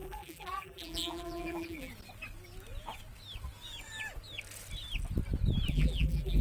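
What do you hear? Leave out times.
Chickens clucking.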